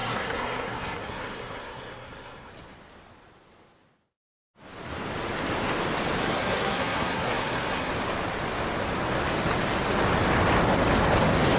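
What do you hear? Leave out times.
A steady rushing noise of surf.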